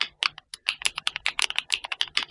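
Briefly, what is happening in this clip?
Typing on a Keychron Q1 aluminium mechanical keyboard with Gateron Phantom Red linear switches and GMK Blue Samurai keycaps, its case modded with foam and tape to damp the hollow ping.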